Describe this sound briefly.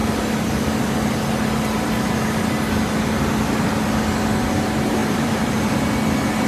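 Automatic horizontal hydraulic baler running.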